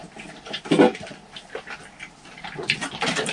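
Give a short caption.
Weimaraner eating and licking from a stainless-steel food bowl, with many quick, irregular clicks and taps of the bowl.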